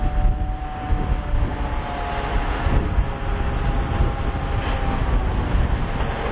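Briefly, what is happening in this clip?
A heavy diesel engine on earthmoving machinery runs steadily with a low rumble.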